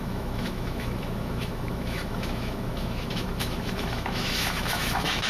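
Paper pages and a paper tag rustling as they are handled, with a few soft clicks, over a low steady hum; the rustling gets louder about four seconds in.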